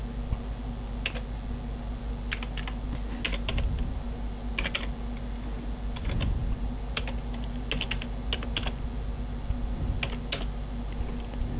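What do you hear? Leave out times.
Typing on a computer keyboard: irregular keystrokes in short clusters with pauses between them, over a steady low electrical hum.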